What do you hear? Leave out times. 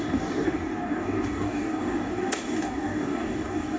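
Dental lab dust-extraction hood and micromotor handpiece running steadily while the bur trims a milled zirconia full-arch bridge.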